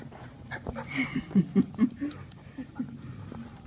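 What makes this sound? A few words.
dog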